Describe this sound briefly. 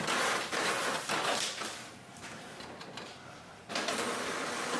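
Epson WorkForce Pro WF-3825 inkjet printer printing.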